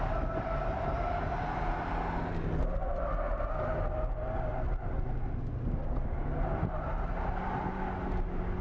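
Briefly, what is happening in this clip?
Nissan 200SX S13's turbocharged CA18DET four-cylinder engine running under throttle, heard from inside the cabin, its pitch shifting up and down. Over it the tyres squeal in three long wavering stretches as the car slides sideways in a drift.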